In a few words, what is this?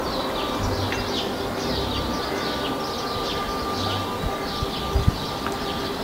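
ambience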